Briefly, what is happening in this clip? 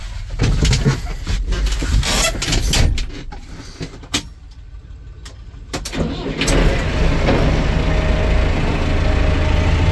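Knocks and clicks inside a tractor cab.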